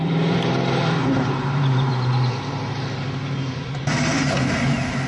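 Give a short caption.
Ford Mustang 5.0-liter V8 running as the car pulls away after a donut, a brief tire squeal dying out in the first moment and the engine note falling and fading.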